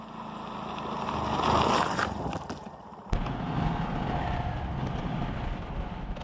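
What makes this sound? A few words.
motorcycle engine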